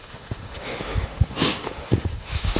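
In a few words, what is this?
footsteps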